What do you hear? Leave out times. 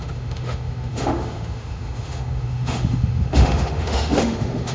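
Small Ford pickup-chassis garbage truck running at idle while a trash cart is tipped into its rear hopper, with a series of sharp knocks and bangs from the cart and hopper.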